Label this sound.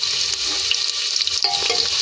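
frying onions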